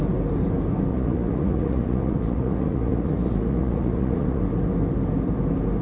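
Airliner in flight heard from inside the passenger cabin: a steady, even rush of engine and airflow noise, strongest in the low range.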